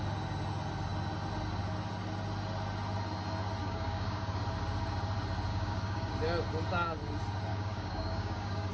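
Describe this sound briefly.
Bendix front-loading washing machine on its final spin at about 1000 rpm with an unbalanced load: a steady motor whine over a low hum and a fast low pulsing from the drum.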